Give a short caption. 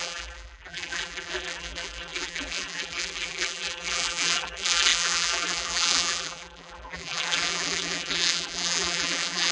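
Hand tool rubbing back and forth on a hard surface in repeated strokes.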